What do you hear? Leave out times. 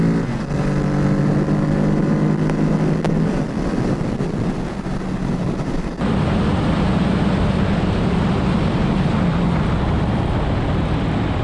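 Onboard sound of a Kawasaki Z650's parallel-twin engine under way, with wind rushing past.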